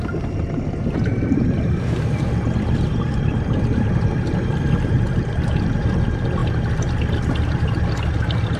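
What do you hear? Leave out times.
Kayak travelling across the water under power.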